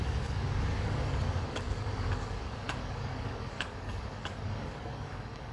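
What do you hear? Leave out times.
PVC electrical insulation tape being handled and wrapped around a twisted wire joint: light scattered clicks.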